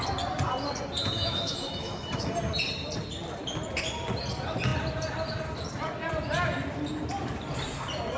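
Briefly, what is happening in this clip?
A basketball bouncing on a hardwood gym floor during play, with repeated sharp knocks that echo in a large hall, over background voices of players and spectators.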